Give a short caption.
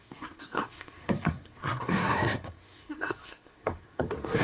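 MDF drawers sliding into the slots of a wooden MDF storage unit: wood scraping against wood in three drawn-out rubs, with a few light knocks as the drawers meet the frame.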